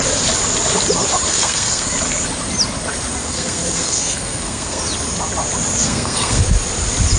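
Lakeside wildlife ambience: a steady high insect buzz with short, downward-sliding bird chirps now and then, and a few low thumps near the end.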